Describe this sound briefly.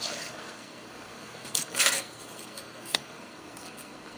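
Handling noise as a ruler is brought up and laid against a ballistic gelatin block.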